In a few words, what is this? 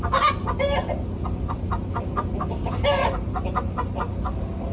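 chicken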